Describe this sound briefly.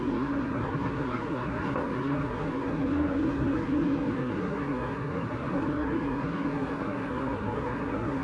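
Airbus A330-300's two jet engines running at taxi power as it rolls onto the runway to line up for takeoff: a steady distant rumble with a faint steady hum.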